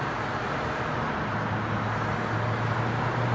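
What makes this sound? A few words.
aircraft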